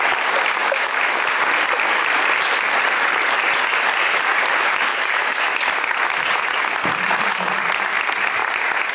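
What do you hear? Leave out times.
Audience applauding steadily.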